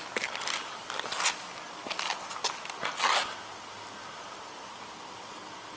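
Footsteps scuffing on gritty pavement: about six uneven steps in the first three and a half seconds, then they stop.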